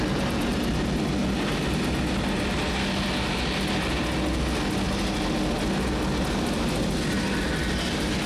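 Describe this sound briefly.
Recorded sound of the Apollo 8 Saturn V rocket lifting off: a steady, loud rumble with a dense hiss over it.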